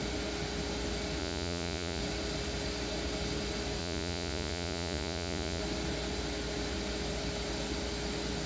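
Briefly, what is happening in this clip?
Countertop appliance running: a steady, unchanging motor hum with one clear mid-pitched tone over a low rumble.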